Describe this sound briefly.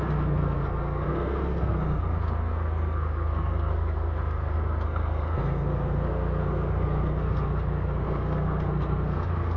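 Side-by-side UTV engine running steadily while driving off-road.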